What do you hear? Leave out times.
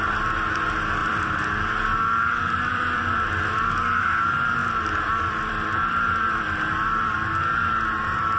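Ski-Doo Freeride 850 snowmobile's two-stroke engine running steadily at speed, its pitch wavering slightly up and down with the throttle.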